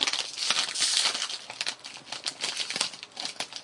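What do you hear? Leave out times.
A plastic snack packet crinkling in the hands as it is opened, with many irregular sharp crackles.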